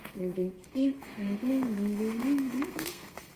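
A boy humming a wavering tune to himself for a couple of seconds, ending in a short laugh.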